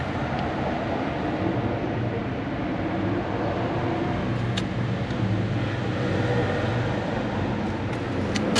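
Street traffic with a motor vehicle's engine running steadily nearby, a low hum over a noise that rises and falls a little. A few sharp clicks come about half a second in, about four and a half seconds in and near the end.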